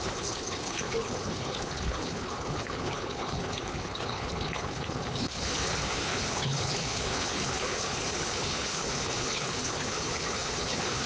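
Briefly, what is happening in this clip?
Battered chicken lollipops deep-frying in hot oil.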